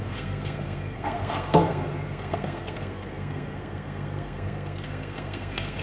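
Silicone pastry brush spreading oil around the inside of a metal springform cake tin: faint scrapes and small clicks against the tin, with one sharper knock about one and a half seconds in, over a steady low hum.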